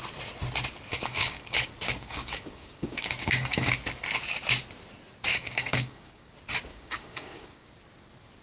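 Plastic drinking straw being handled and worked by hand: irregular runs of small clicks, crinkles and snaps for about six seconds, thinning out to a few scattered ticks near the end.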